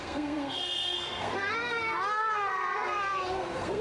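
Metal gate hinges creaking as the gate swings open: a short high squeak, then a long wavering creak that rises and falls in pitch.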